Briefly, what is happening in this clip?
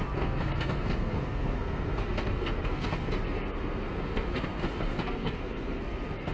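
Diesel-hauled train running on the track.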